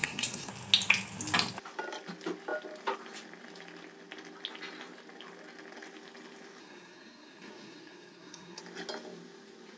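Tomato malpua deep-frying in hot oil in a kadai: a faint, steady sizzle with light clinks of a slotted steel skimmer against the pan. The sizzle grows fainter about two seconds in.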